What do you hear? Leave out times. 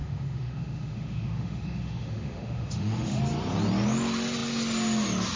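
Vehicle engines rumbling at idle.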